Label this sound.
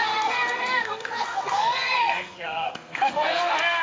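baseball bat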